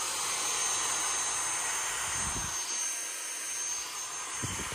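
Dyson V6 cordless handheld vacuum running steadily on a 21.6 V replacement battery: a steady rush of air with a thin high whine above it.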